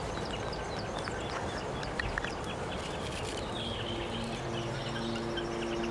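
Outdoor ambience with many small birds chirping over a steady background hiss. About four seconds in, a soft film score of long held low notes comes in underneath.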